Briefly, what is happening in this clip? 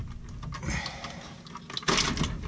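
Wiring and plastic plug connectors being handled and pulled off a furnace control board: scattered clicks and rustling.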